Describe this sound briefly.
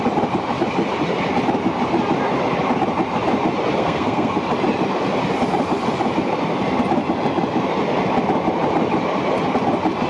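Express train passing close by at speed: a loud, steady rush of steel wheels on the rails, with clickety-clack as the coaches cross the rail joints.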